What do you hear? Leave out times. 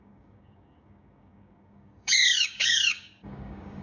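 Green parakeet squawking.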